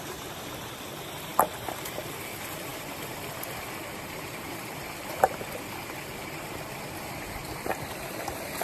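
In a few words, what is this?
stream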